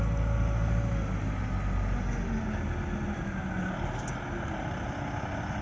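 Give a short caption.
Caterpillar 950B wheel loader's diesel engine running and revving up and down as it works the bucket, loading earth into a dump truck.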